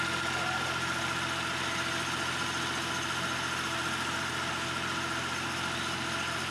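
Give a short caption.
Compact tractor engine running steadily while it drives a rear rotary cutter through weeds, with a steady high whine over the engine.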